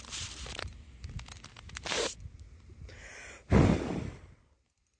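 Spinning reel's drag buzzing in several short rasping bursts, with fine clicks between them, the loudest about four seconds in: a hooked fish, a peacock bass, is pulling line off the reel.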